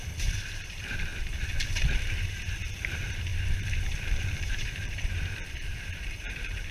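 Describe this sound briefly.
Mountain bike descending a gravel forest trail at speed: wind buffeting the camera microphone over a steady rumble of tyres on the dirt.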